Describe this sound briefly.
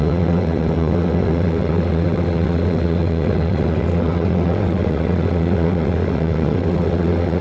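Cabin noise of an Embraer 190 airliner in its climb after takeoff: the steady drone of its two GE CF34 turbofans and the rush of air, heard inside the cabin.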